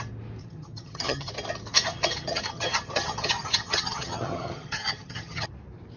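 A metal spoon scraping and clinking against the bottom of a cast iron skillet while spreading smoked beef tallow over it: a quick run of small scrapes and taps that stops abruptly near the end.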